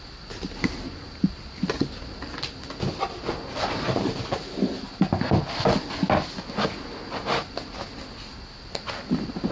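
Paper and card being handled, as an album's photobook and inserts are leafed through: light rustling with scattered taps and clicks, busiest and loudest about halfway through.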